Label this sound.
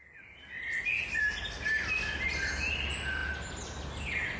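birds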